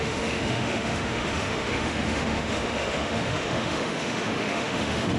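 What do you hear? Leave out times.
Inclined chain-slat feed conveyor of a cardboard baler running with a steady mechanical rattle.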